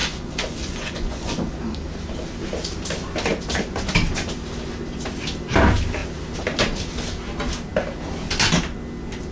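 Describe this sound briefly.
Kitchen clatter: scattered clicks and knocks of utensils and containers being handled.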